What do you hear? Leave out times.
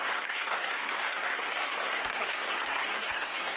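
An audience applauding, many hands clapping steadily throughout.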